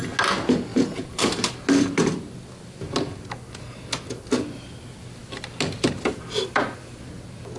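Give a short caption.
Pliers clicking on spring hose clamps and rubber drain hoses being worked off plastic fittings on a furnace drain trap.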